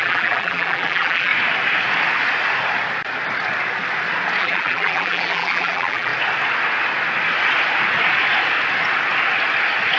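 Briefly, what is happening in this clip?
Gentle sea waves lapping and washing on the beach: a steady hiss of moving water that swells and eases slightly.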